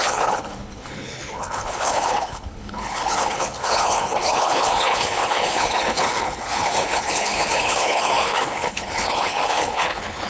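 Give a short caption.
Small HoSpeed HS 18323 RC truck driving: its electric motor whines, rising and falling several times with the throttle, over rattling and clicking from the chassis and wheels on the ground.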